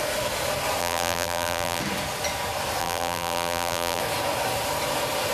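A steady, loud mechanical roar with a low hum underneath and faint steady tones.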